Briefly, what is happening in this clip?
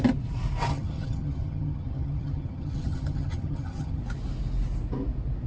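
Paperboard cupcake box being handled: card flaps rubbing and folding shut.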